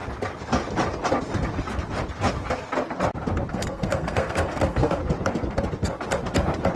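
Mechanical power hammer repeatedly striking red-hot steel held in tongs, forging a blacksmith's hammer head: a quick, irregular run of sharp metallic blows, several a second.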